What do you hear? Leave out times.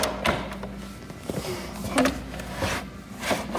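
Irregular clicks and knocks of hard plastic dollhouse parts and a doll being handled.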